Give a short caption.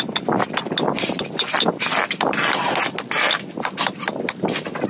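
Rustling and crackling of a vine and dry weed stems being pulled and snapped by hand from a brick wall, with many small sharp clicks and knocks throughout.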